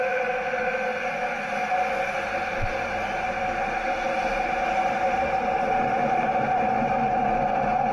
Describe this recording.
The UBahn tracks here are elevated above the road. These are the vibrations in one of the massive metal supports recorded with a contact mic. Between trains not much is audible in the structure - just very minimal traffic - so I've edited to shorten the gaps. The sound is somewhat different depending on train direction. In this recording it is eastbound followed by westbound, repeated twice.